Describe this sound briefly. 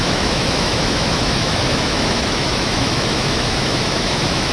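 Steady rushing of water pouring over a concrete dam's overflow section, an even unbroken roar with no rise or fall.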